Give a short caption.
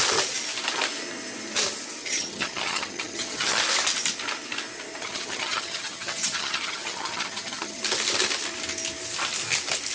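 Cordless stick vacuum running with a steady whine as it is pushed back and forth over carpet. Confetti and sequins click and rattle as they are sucked up through the floor head into the clear dustbin.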